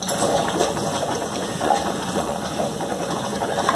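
Methane from a lab gas jet bubbling through soapy water out of a rubber hose, a steady, dense, irregular bubbling as a mound of foam builds up.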